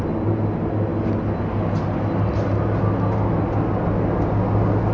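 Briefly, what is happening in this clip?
A steady low machine hum, unchanging throughout.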